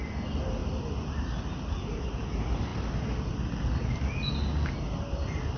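Outdoor background: a low, steady rumble with a few faint, short bird chirps scattered through it.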